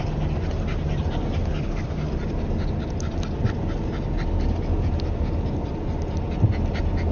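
A dog panting quickly and steadily in the heat, over the steady low rumble of the moving car it is riding in.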